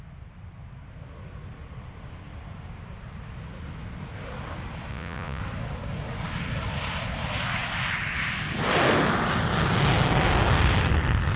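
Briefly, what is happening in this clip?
Jet noise from a MiG-31BM interceptor's twin D-30F6 afterburning turbofans on a takeoff run.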